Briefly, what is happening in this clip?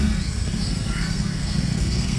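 Rural outdoor ambience: a steady high insect drone, with birds chirping in short rapid series at intervals. Under it runs a low rumble of scratching and handling as a whole katla fish is scaled by hand.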